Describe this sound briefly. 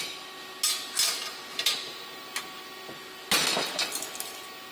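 Hammer blows on metal while an alloy bar is bent in a jig on a steel workbench: about a dozen sharp, irregular strikes, several leaving a short metallic ring.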